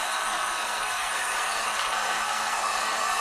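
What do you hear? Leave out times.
Genesis electric heat gun running steadily, its fan blowing hot air with a faint steady hum, used to warm a tank-grip pad.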